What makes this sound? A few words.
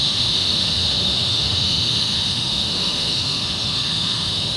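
cicada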